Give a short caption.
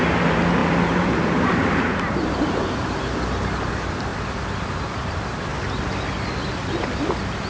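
Steady low hum of a distant engine, holding one pitch with a few overtones.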